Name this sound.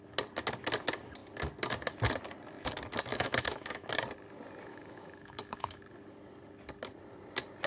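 clicks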